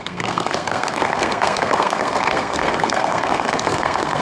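Audience applauding: many hands clapping at once, starting suddenly and filling in fully within the first second, then holding steady.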